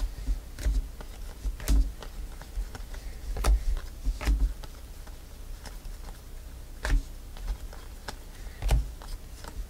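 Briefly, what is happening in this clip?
Panini Contenders football cards being flipped through one at a time and laid onto a pile.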